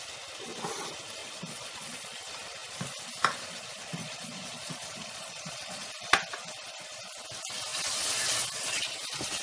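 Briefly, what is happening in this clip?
Potatoes and onion-tomato masala sizzling as they are sautéed in a stainless steel pot, with a wooden spoon stirring and knocking sharply against the pot a few times.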